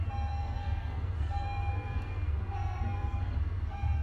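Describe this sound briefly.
MBTA commuter train's horn sounding the grade-crossing signal.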